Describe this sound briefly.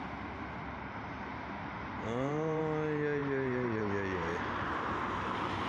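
Road traffic on a town street: cars and a light truck passing.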